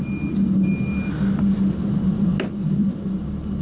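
Small steel parts and bolts being handled by hand on a workbench: faint taps and one sharp click about two and a half seconds in, over a steady low hum, with a faint high whine in short stretches during the first second or so.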